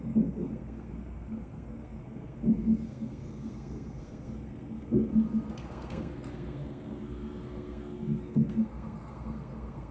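A woman in labour breathing heavily through a contraction, blowing out a breath roughly every two and a half seconds, with a short hummed moan near the middle, over a steady low hum.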